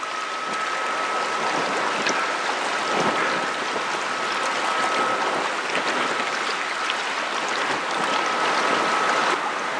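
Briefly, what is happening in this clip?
Steady outdoor river ambience.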